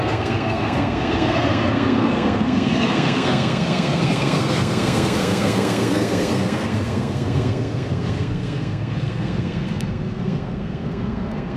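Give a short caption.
Twin-engine jet airliner climbing out after takeoff and passing overhead, its engines giving a loud rush with a high whine.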